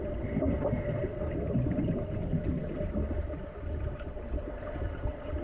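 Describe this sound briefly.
Underwater pool sound heard through the water: bubbling and churning from finned swimmers grappling, over a steady hum, with a few sharp knocks.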